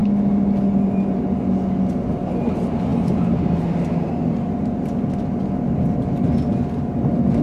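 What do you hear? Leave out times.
Running noise of a diesel passenger train heard from inside the carriage: a steady rumble and engine hum.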